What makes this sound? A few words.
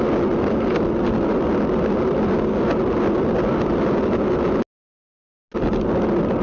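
wind noise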